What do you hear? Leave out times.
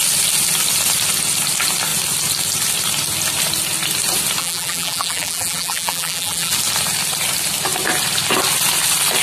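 Sliced onions dropped into hot mustard oil with whole spices, setting off a sudden loud sizzle with steady crackling.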